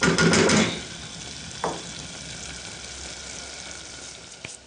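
Silicone spatula stirring and scraping a thick onion-tomato masala in a stainless steel saucepan, in two short bursts, then a light tap and a steady low sizzle as the sauce cooks down.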